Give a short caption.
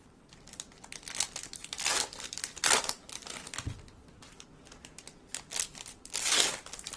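Foil trading-card pack wrappers crinkling and rustling in gloved hands as packs are handled and cards sorted, in irregular bursts, with a few soft knocks in between.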